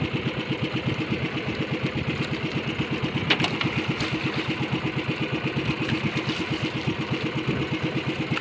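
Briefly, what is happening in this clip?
Small outrigger boat's engine idling steadily with a rapid, even beat.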